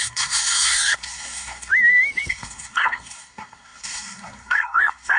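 Dog whining and yipping, eager to get at the cattle: a thin high whine about one and a half seconds in, then a quick run of short high yips near the end. A brief rush of noise comes about half a second in.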